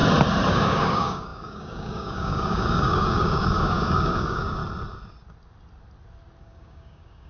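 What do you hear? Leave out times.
Propane torch flame burning loudly.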